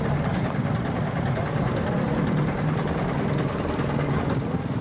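Vehicle engines running at a steady low rumble.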